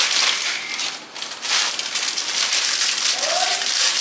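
A plastic zip-top gallon bag and paper-wrapped sleeves of saltine crackers crinkling and rustling as they are handled, with a short lull about a second in.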